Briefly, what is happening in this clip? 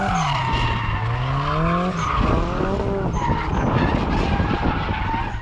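Turbocharged Lada Zhiguli drifting round a track at a distance. The engine revs rise and fall again and again, and the tyres squeal through the slides.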